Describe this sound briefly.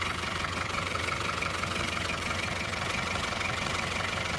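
Isuzu Panther 2.3's four-cylinder diesel engine idling steadily, heard from beneath the car. It runs evenly, with only thin blow-by from the lower breather pipe: the sign of an engine still in good health seven years after its cylinders were relined.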